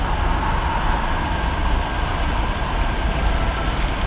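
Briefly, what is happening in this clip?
Electric passenger train approaching and pulling into the station.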